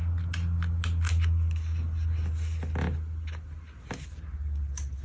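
Scissors cutting paper: a run of short crisp snips, quick at first and then a few spaced ones, over a steady low hum.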